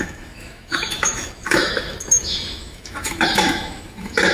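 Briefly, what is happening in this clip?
Pliers clicking and scraping on the metal nut and bolt as a ceiling fan's downrod nut is tightened.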